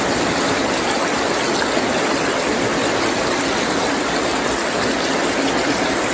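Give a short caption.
Shallow river running over rocks: a steady, even rush of water that does not change.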